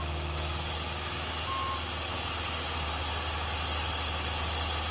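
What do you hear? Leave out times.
Heavy diesel engine of a road roller working hard in deep mud.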